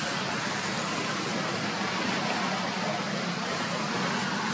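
Steady, even background rush of noise with no distinct events, like distant traffic.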